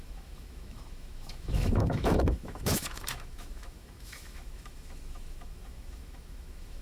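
Sheets of paper being slid across a desk by hand: a loud scraping shuffle lasting about a second, then a single sharp knock just after.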